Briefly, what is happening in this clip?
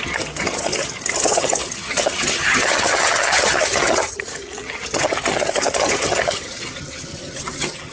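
Bicycle riding over a rough, wet gravel track: tyres crunching and the bike rattling over loose stones in uneven surges, with water splashing up from the puddles.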